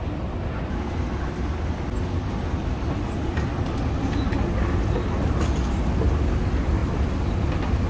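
Airport moving walkway running: a steady low rumble that grows slightly louder, with a few faint clicks.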